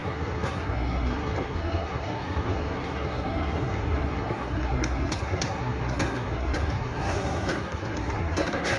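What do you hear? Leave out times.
Aluminium ceiling-fan blade and screws being handled against the fan motor's metal housing: scattered small clicks and taps.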